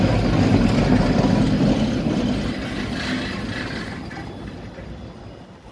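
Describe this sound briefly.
An older Polish-built single-car tram pulling into a stop: its steel wheels rumble on the rails.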